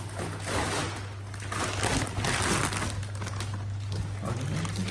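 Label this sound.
plastic bag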